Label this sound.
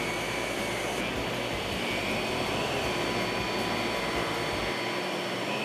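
vacuum cleaner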